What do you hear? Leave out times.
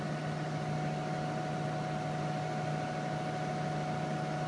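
Steady machinery hum inside a wind tunnel test section: a constant low drone with a few higher steady tones over an even hiss, with no change in speed or level.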